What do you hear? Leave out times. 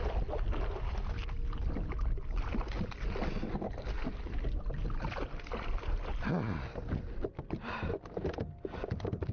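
Wind rumbling on the microphone over water splashing and knocks against a plastic kayak as a hooked flounder is brought alongside and scooped into a landing net.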